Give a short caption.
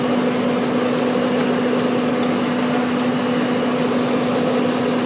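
Fire engine's diesel engine running steadily to power its extended aerial ladder, a constant low hum that does not change in pitch.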